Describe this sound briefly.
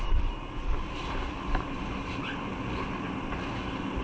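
Motorcycle engine running steadily under wind rumble on the microphone.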